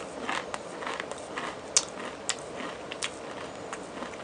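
A person chewing Pringles potato crisps with the mouth closed: a run of short, irregular crunches, one sharper crunch about two seconds in.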